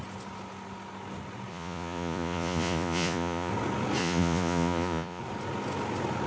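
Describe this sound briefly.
Juki industrial sewing machine stitching piping onto a curved blouse neck piece in stop-start runs, louder while it sews, with the motor humming steadily in between. Several short sharp clicks come through.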